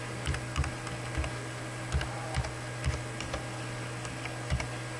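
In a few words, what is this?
computer keyboard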